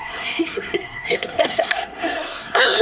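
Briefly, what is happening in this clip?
Close-up mouth sounds of eating fresh fruit rujak with sambal.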